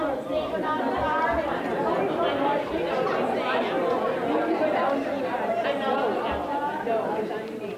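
Crowd chatter: many people talking at once, with no single voice standing out, at a steady level.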